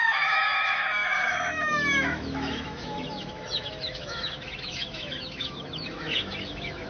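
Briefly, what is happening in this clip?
Chickens in an aviary: hens clucking over and over and chicks peeping.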